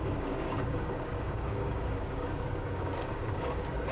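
Semi truck's diesel engine running at low speed, a steady low rumble heard from inside the cab while the truck is slowly reversed into a parking spot, with a couple of faint clicks near the end.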